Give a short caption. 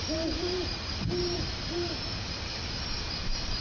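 An owl hooting.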